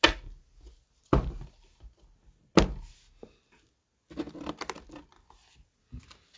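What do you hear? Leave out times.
Oracle card deck being shuffled and handled.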